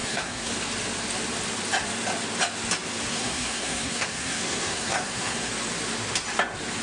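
Chicken, egg and wide rice noodles frying in a hot pan on high heat with a steady sizzle. Short sharp clacks of a utensil against the pan come about once a second as it is stirred.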